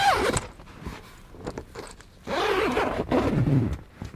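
Zipper on a fabric camper window being pulled open in two strokes, the first right at the start and a longer one about two seconds in, with small clicks and rustling between.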